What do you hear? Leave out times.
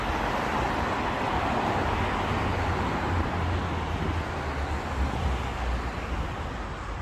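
City street ambience.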